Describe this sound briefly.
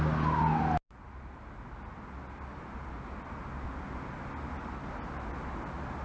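An emergency-vehicle siren wailing in slow falling and rising sweeps over the low rumble of traffic.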